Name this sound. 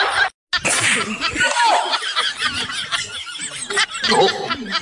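laughter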